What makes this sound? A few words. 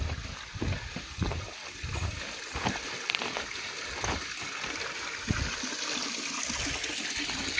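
spring water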